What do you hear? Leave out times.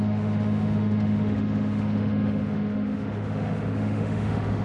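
Diesel engine of a small coastal aggregates carrier passing close by.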